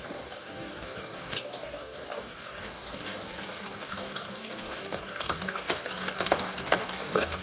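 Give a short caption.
Water running and trickling through a blocked sewer drain chamber.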